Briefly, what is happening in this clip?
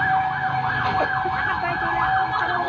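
Emergency vehicle sirens responding to a fire.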